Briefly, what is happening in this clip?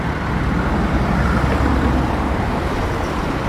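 Steady city street traffic noise: cars and vans running and passing at a busy intersection.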